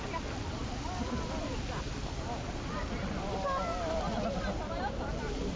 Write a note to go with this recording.
circling the fountain, a lot of visitors around it enjoying the evening in the park